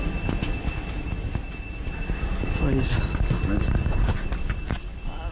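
Passengers' voices talking inside a crowded train carriage, with scattered knocks and clatter as people move along the aisle, over a steady low rumble and a thin steady high tone.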